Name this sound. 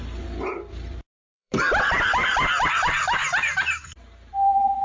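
yelping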